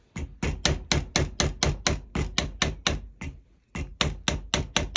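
Rubber mallet tapping a small steel pin punch in quick, even strokes, about five a second, driving a barrel pin out of a muzzleloading long rifle's wooden stock. The tapping stops briefly about three and a half seconds in, then starts again.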